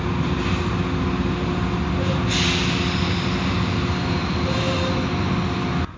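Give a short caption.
Automatic car wash running, heard from inside the car: cloth curtains and brushes sweep over the soapy windshield and roof amid water spray and the steady hum of the wash machinery.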